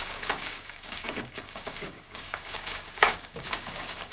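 Rustling and crinkling as things are handled in a wicker basket on a dresser, with a few sharp clicks; the loudest click is about three seconds in.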